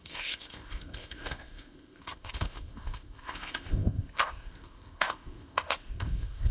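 Handling sounds: a series of sharp clicks and knocks with rustling as a tape measure and a cordless circular saw are picked up and handled.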